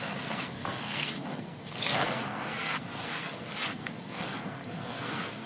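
Hands squeezing and crushing clumps of dry black sand: a rapid run of uneven gritty crunches, with the hiss of grains pouring out of a fist between them.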